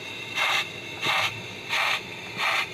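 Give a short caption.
Model steam locomotive sound from an O gauge tank engine's DCC sound decoder.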